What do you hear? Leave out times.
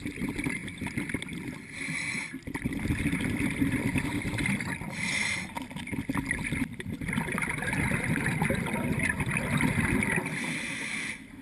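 Scuba diver's regulator breathing heard underwater.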